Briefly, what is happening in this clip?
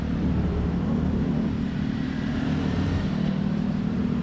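Road traffic close by: motorcycle and tricycle engines running with a steady low hum over general street noise.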